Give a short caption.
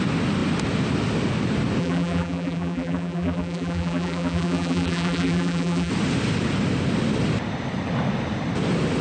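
Ocean surf from a typhoon swell breaking onshore, a steady wash of waves.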